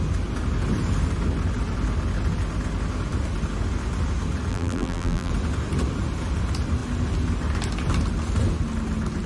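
London bus running along the road, heard from inside the passenger cabin: a steady low engine and road rumble with tyre noise, and a few clicks and rattles from the bodywork about seven to eight seconds in.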